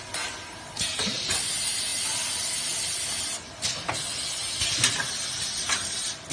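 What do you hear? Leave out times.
Toilet paper packing machinery running.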